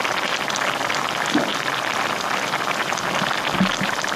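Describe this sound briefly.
Braised chicken with aged kimchi simmering in a pot: a dense, steady crackle of small bubbles in the sauce, with a few louder pops now and then.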